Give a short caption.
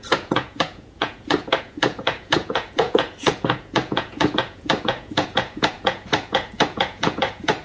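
Repeated sharp knocks of a kitchen utensil striking a hard surface.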